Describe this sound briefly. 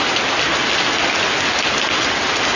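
Gentle rain falling on a window: a steady hiss of rain with many scattered sharp drop taps.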